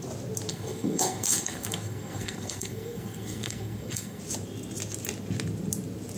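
Plastic snap-fit cover of an earphone's in-line control housing being pried off: two sharp plastic snaps about a second in, then scattered faint clicks as the loose cover and circuit board are handled.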